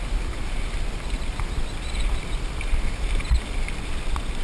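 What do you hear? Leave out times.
Specialized FSR mountain bike riding a dirt singletrack, heard from a helmet-mounted camera: a steady low rumble of wind and tyre noise, with scattered clicks and rattles from the bike.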